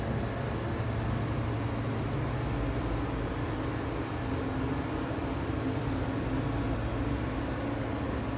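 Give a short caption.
Steady low machine hum with a faint hiss that does not change.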